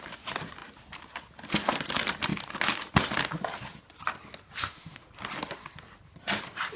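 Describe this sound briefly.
Crinkling and rustling of plastic treat bags and packaging inside a cardboard box as a pug roots through it with its nose, in irregular spells of scratchy noise.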